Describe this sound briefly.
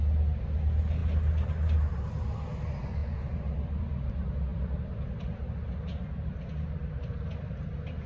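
Road traffic passing over a steady low rumble.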